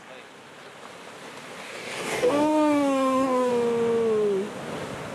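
Shore-break surf washes in and builds to a wave breaking about two seconds in. Over it, a person lets out one long held shout that slowly sinks in pitch for about two seconds.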